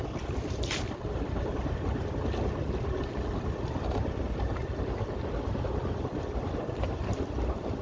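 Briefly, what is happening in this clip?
Fishing boat under way: a steady low engine drone and water rushing along the hull, with wind on the microphone. A few light knocks stand out at scattered moments.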